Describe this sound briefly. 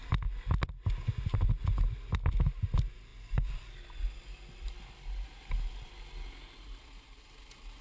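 Modified four-wheel-drive crawling over a rocky track: a low engine and drivetrain rumble with irregular knocks and thumps as the vehicle and its mounted camera jolt over rocks.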